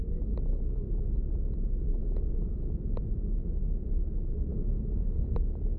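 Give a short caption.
Car cabin noise while driving: a steady low rumble of engine and tyres on the road, with a few sharp knocks from bumps. Voices are heard faintly at times over it.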